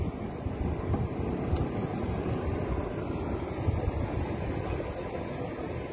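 Parked small jet aircraft running, a steady even rush of engine noise.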